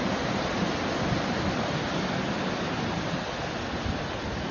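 Ocean surf breaking and washing on a beach: a steady rushing noise that eases slightly near the end.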